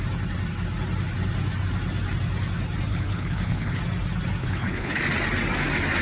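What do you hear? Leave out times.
Radial aircraft engine mounted on a custom hot rod, running with a steady low rumble.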